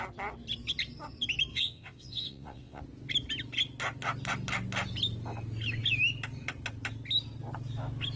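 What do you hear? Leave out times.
Javan myna (jalak kebo) chattering and squawking in rapid strings of harsh calls, clicks and whistles.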